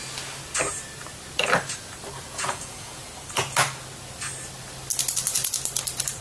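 Scattered sharp clicks, two louder ones near the middle, then a fast run of about a dozen ratchet-like clicks lasting just over a second, near the end.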